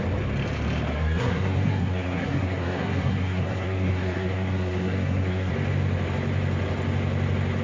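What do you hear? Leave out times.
Toyota 2C four-cylinder diesel engine idling steadily, started through the rewired ignition switch.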